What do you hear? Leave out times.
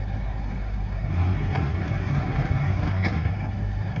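Diesel engine of a Komatsu 2.8-ton mini excavator running as its boom and arm are worked, the engine note swelling and easing with the hydraulic load. Occasional sharp metal clanks sound over it.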